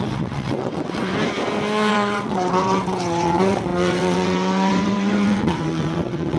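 Opel Adam rally car's engine revving hard as it drives through a stage, with road and tyre noise throughout. From about two seconds in its note rises and falls several times, dropping in steps.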